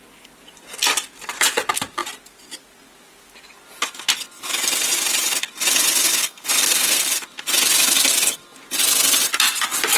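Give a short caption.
A stiff brush scrubbing a small part of the impact driver clean in a tray of cleaning liquid.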